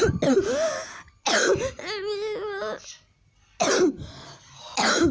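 A girl coughing hard about four times, with a wavering, wobbling vocal sound between the second and third coughs.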